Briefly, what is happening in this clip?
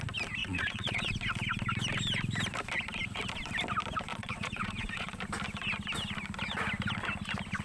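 Many hens clucking and chirping continuously as they feed, with scattered sharp taps as their beaks peck black soldier fly larvae off a plastic trough. A low rumble comes and goes underneath.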